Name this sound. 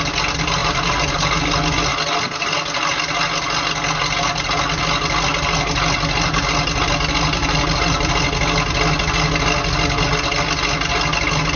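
car engine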